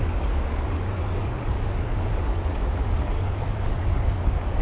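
Steady rush of a shallow, rocky river, with wind buffeting the microphone in a low, fluttering rumble.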